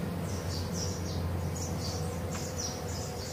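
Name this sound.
air blow gun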